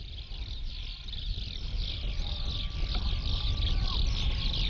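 A large flock of birds calling at once: many short, falling calls overlapping in a continuous chorus, growing louder toward the end, over a low rumble of wind.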